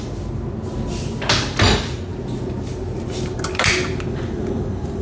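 A few knocks and clunks of kitchen items being handled on the counter and stove, the loudest and sharpest about four seconds in, over steady low room noise.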